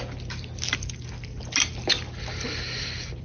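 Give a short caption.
A person chewing instant noodles close to the microphone.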